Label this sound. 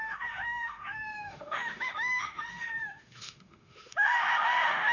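rooster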